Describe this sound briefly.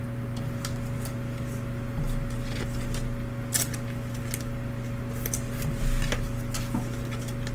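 Trading cards being flipped through and handled by hand: scattered light flicks and clicks of card stock sliding over one another, over a steady low electrical hum.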